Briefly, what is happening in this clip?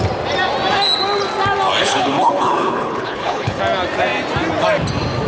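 Live basketball game sound in a large gym: crowd and player voices calling out, with a basketball bouncing on the hardwood court.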